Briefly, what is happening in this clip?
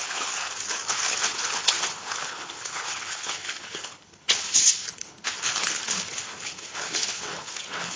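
Diamond painting canvas and its clear plastic cover crinkling as it is handled, folded and rolled up, with brief pauses.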